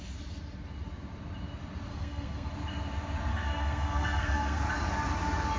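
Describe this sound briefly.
A freight train's diesel locomotives approach and pass close by.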